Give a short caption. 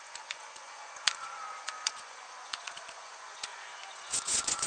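Light metal clinks of steel connecting rods and rod caps being handled.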